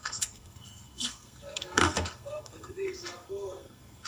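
Scissors snipping through nylon crochet yarn, a short sharp double click about two seconds in, amid lighter clicks of the hook and scissors being handled. A faint voice in the background.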